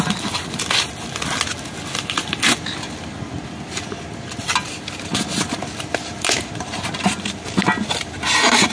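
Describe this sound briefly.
Plastic wrap being torn off and crinkled from a plastic tray of packaged meat, in short irregular rips and rustles with a few sharp clicks.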